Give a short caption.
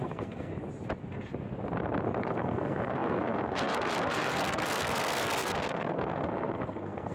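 Wind buffeting the microphone and water rushing past the hull of a sailing catamaran under way in a choppy sea.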